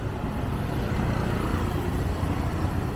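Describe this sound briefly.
Steady road and traffic noise from a vehicle driving on an elevated highway: a low rumble of engine and tyres.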